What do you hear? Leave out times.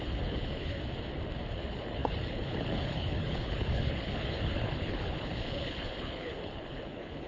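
Steady wind noise from the airflow rushing over the microphone of a pole-mounted camera on a tandem paraglider in flight, strongest in the low end.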